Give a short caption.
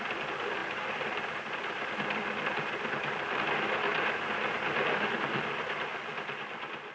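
Steam train running, its steady rumble and clatter heard from inside a passenger carriage.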